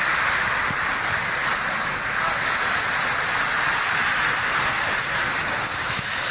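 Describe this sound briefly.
Wind buffeting the microphone, an irregular low rumble, over a steady hiss of outdoor street ambience with faint traffic.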